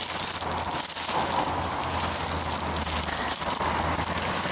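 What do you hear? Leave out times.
Polythene sheeting of a polytunnel rustling and crinkling as it is handled, lifted and pushed aside, with many irregular small crackles.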